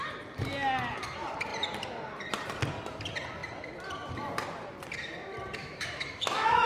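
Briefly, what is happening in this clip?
A badminton rally.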